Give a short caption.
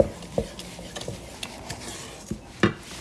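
Granulated sugar poured from a measuring cup into a stainless steel pot of cooked rice, with several light knocks of kitchenware against the pot.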